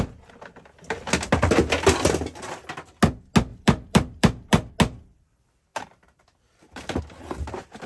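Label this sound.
hammer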